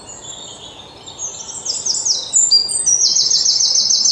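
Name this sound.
bird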